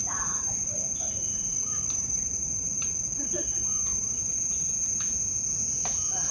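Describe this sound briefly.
Steady high-pitched drone of forest insects.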